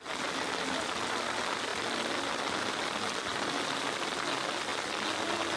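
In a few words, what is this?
rain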